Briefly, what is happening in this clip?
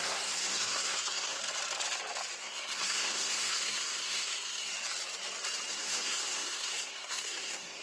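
Hart stick vacuum running with a steady high motor whine while its floor head sucks up a thick pile of confetti and debris from carpet, giving a continuous messy crunch and rattle as the bits go up.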